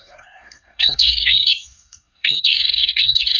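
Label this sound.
songbird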